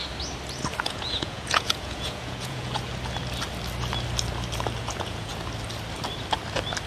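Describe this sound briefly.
A dog crunching and chewing diced raw vegetables, in sharp irregular clicks. Small birds chirp repeatedly around it in short high calls, over a faint low hum.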